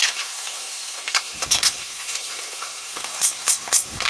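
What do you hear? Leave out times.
Workshop assembly sounds of a wooden chair frame: a string of sharp knocks and clicks as wooden parts are fitted and tapped together, with several short bursts of a cordless drill driving screws. A faint steady hum runs underneath.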